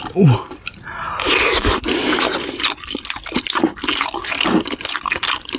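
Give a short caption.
A person chewing crunchy food close to the microphone.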